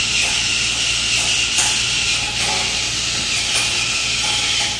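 Servomotors of a small Arduino-controlled wheeled robot running as it drives, a steady high whir that stops near the end.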